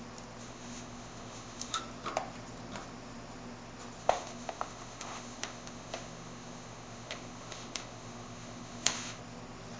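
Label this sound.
metal console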